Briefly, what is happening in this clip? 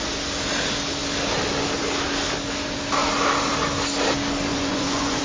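A Kärcher K5 pressure washer runs with a steady electric hum while the lance's jet hisses against the motorcycle, rinsing off snow foam.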